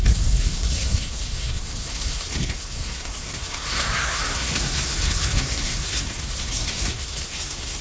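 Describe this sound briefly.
Heavy rain pouring down steadily onto pavement and a flooding street.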